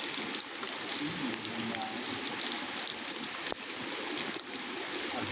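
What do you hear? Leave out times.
Steady stream of water pouring from a spring spout (dhara) and splashing onto the wet ground.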